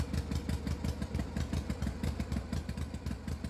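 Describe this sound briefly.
A motor vehicle's engine idling steadily with a fast, even firing beat.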